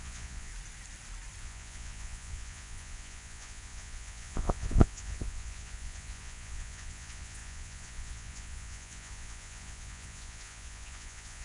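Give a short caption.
Steady rain falling in a thunderstorm.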